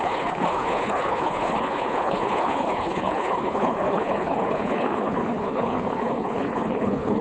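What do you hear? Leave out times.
A formation of nine Canadair CT-114 Tutor jets, each with a single turbojet engine, flying past.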